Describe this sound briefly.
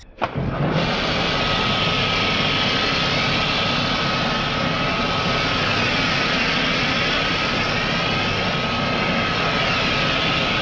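Karcher K2 electric pressure washer running and spraying a jet of water, its motor and pump humming steadily under the hiss of the spray.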